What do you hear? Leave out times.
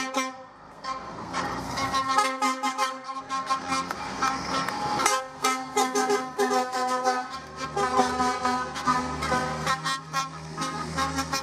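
Truck and tractor horns sounding again and again, many overlapping toots of different pitches, over the running diesel engines of a slow line of lorries, tractors and other working vehicles driving past.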